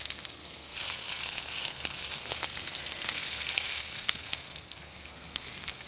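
Cicadas droning in the trees, a high steady buzz that swells about a second in, with a few faint crackles.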